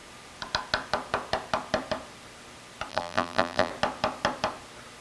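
Light, rapid hammer taps on a steel chisel cutting a V-groove into very hard slate, about six or seven taps a second. They come in three runs separated by short pauses.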